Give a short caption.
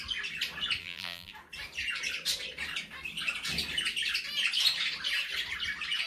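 Budgerigars chattering: dense rapid chirps and clicks.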